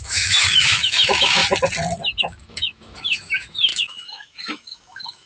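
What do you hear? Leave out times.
Caged brown laying hens clucking as they peck at feed in a trough.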